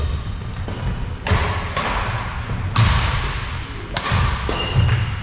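Badminton rally: several sharp racket strikes on the shuttlecock, with thudding footsteps on the wooden court floor, echoing in the hall.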